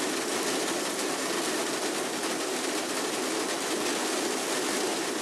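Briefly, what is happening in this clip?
Torrential rain pouring down in a thunderstorm cloudburst: a steady, dense hiss.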